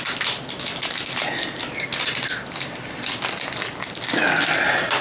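Plastic wrapping on a pack of AA batteries being crinkled and torn open by hand: a run of small crackles and clicks, with a sharper snap near the end.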